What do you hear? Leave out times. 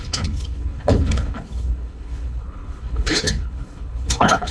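Camping gear handled on a wooden table, with scattered knocks and clatter.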